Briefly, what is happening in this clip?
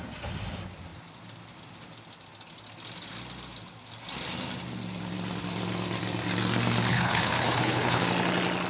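Engine of a 1940s car running as the car drives by.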